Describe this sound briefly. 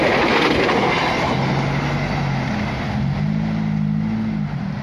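Diesel-hauled passenger train sounding its horn as it approaches.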